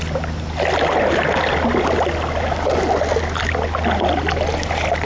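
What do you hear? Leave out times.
Kayak paddle strokes: the double-bladed paddle dipping and pulling through the river water, splashing and dripping in a steady rhythm, with a couple of low thuds.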